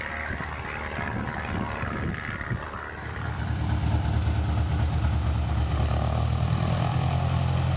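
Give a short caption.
Lancair 360 homebuilt racing plane making a fast pass.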